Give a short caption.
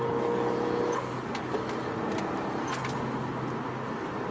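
Renault Mégane RS 225's turbocharged 2.0-litre four-cylinder, fitted with a Milltek downpipe and cat-back exhaust, running at fairly steady, low revs.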